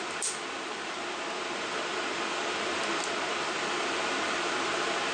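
A long-nosed utility lighter clicking as it lights solid fuel tablets under a camp stove: three sharp clicks in the first half-second and one more about three seconds in, over a steady fan-like background hum.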